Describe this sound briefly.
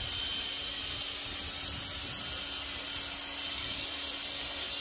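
Portland 1750 psi electric pressure washer running steadily with a constant whine from its motor and pump, and the hiss of soapy water spraying through a foam cannon.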